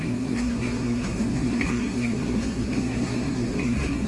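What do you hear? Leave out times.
A person chewing a bite of raw Berry Amarillo pepper pod with the mouth closed, faint crunchy clicks scattered throughout, over a steady low hum.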